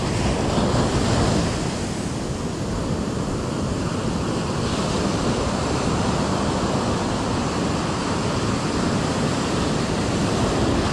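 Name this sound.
ocean surf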